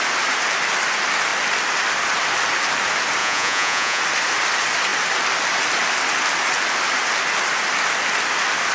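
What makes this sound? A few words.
applause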